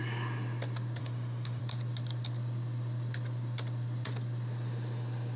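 Computer keyboard being typed in a run of irregular, separate key clicks, logging in as root at a FreeBSD text console.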